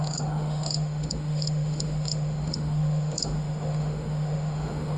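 Feeder crickets chirping: short, high chirps two or three a second that stop about three and a half seconds in, over a steady low hum.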